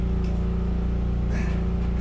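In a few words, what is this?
power tool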